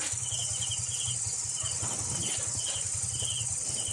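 Crickets chirping in short repeated pulse groups over a steady high insect trill, with a low steady hum beneath. The sound cuts out briefly near the end.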